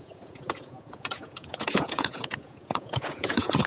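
Irregular snapping and crackling of dry bamboo stems and leaf litter, sparse at first and busier from about two seconds in.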